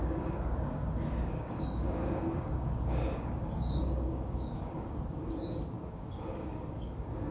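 A bird chirping faintly, four short high chirps about two seconds apart, over a low steady background rumble.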